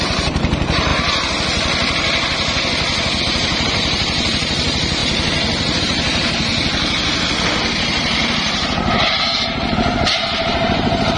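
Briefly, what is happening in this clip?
Homemade engine-driven circular sawmill running steadily as its large blade rips lengthwise through jowar logs.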